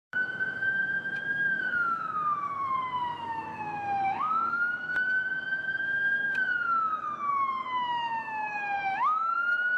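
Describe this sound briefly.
Sirens of a responding fire engine and ambulance.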